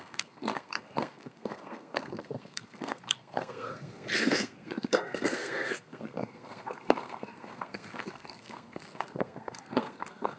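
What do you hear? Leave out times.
Close-miked eating: a person chewing and crunching food in many short, sharp crackles.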